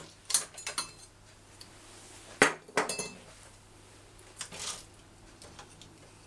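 Hands working a Brother domestic knitting machine: a handful of short, sharp metallic clicks and clinks at irregular intervals, the loudest about two and a half seconds in.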